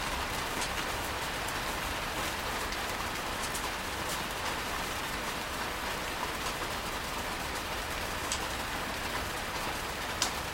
Sound effects > Other
It's raining softly outside and the drops hit the window lightly.
raining, raindrop, raindrops